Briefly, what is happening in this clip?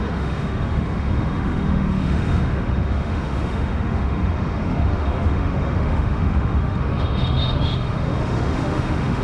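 Road and traffic noise from a vehicle driving along a city street, picked up by a microphone outside the vehicle: a steady low engine and tyre rumble.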